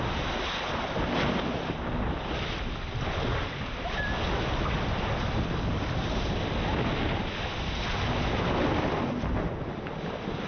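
Wind buffeting the microphone over the steady rush and splash of the bow wave along a J/70 sailboat's hull as it sails fast.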